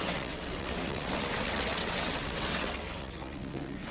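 Wind buffeting the microphone and water rushing along a sailing catamaran's hull, over a steady low hum from its diesel engines motor-sailing.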